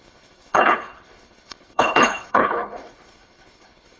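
A clear drinking glass clinking against hard kitchen surfaces as it is handled and set down: one sharp clink just under a second in, then a quick run of three clinks about two seconds in, each with a brief ring.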